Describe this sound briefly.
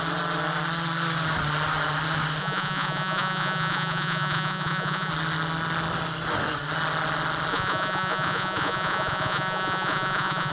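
Onboard audio of an FPV aircraft's motor and propeller running steadily. Under a constant low hum, a higher whine drifts up and down in pitch as the throttle changes.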